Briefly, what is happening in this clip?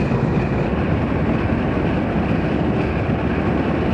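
Steady driving noise from a car moving at road speed: engine, tyre roar and wind, heard from inside the cabin.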